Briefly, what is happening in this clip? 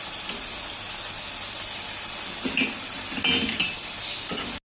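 Batter-coated potato cubes deep-frying in hot oil in a kadai, a steady sizzle.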